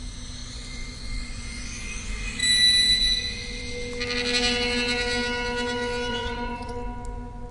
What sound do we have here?
Sound effects > Other
Bowing metal stairs with cello bow 2
Bowing the metal part of the staircase in our apartment building. It's very resonant and creepy.
atmospheric, bow, effect, scary, eerie, metal, horror, fx